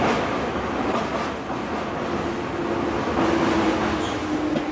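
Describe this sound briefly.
Running noise inside a Tobu 634-type Skytree Train railcar: wheel rumble and clatter with a whine that falls steadily in pitch as the train slows into a station.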